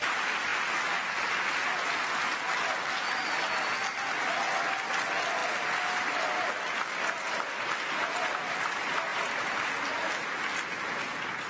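A large audience applauding with dense, steady clapping that eases off slightly near the end.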